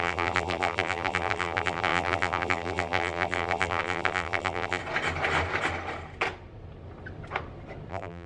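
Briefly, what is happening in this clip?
Pull-cord manual food chopper being worked.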